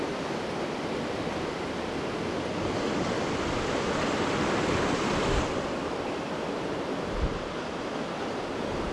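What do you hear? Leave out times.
Steady rush of a mountain river's current and rapids, with occasional low thumps of wind on the microphone.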